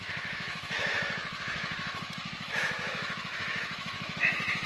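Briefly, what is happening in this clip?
Single-cylinder petrol engine of a Zimbru 6559 7 HP motor hoe idling steadily in a fast, even putter, with a few light rustles now and then.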